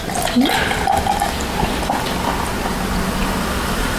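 Beer poured from a glass bottle into a glass, with a few short glugs in the first second and a half, then a steady pour as the head foams up.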